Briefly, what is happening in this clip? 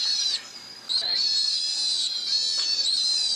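Sea otters in pet carriers giving a long run of high, wavering calls, one after another with brief pauses.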